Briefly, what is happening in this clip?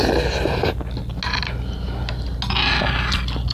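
Close-up eating sounds: chewing and crunching food.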